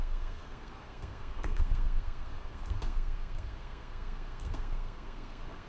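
Scattered single clicks of a computer mouse and keyboard, a few seconds apart, over a low steady hum.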